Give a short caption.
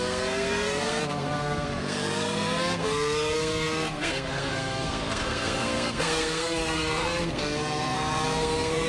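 Small motorcycle engine under way: its pitch climbs steadily and drops sharply several times, as if shifting up through the gears.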